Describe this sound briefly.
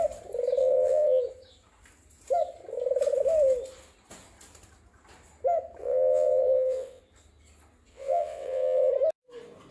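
Diamond dove cooing.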